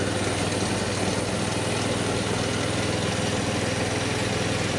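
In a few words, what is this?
mini bike engine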